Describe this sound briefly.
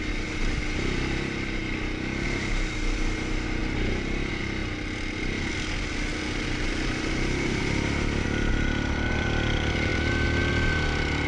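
ATV engine running as the quad climbs a rocky dirt trail, its note rising and falling with the throttle, with a steady high whine alongside.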